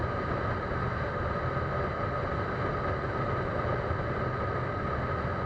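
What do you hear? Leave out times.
A vehicle running steadily: an even low rumble with two steady tones held above it, unchanging.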